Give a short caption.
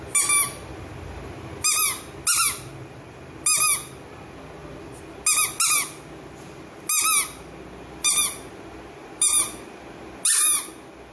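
Cow-shaped squeaky toy squeezed by hand over and over.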